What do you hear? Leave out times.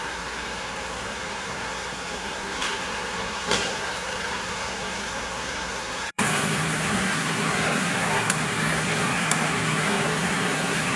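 Fire engines' engines running steadily in the street.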